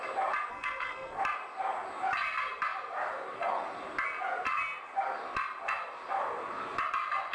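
Popcorn popping in a pot: irregular sharp pops, about one or two a second, over a steady hiss.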